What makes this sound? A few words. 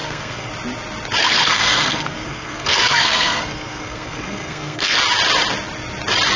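RC car motor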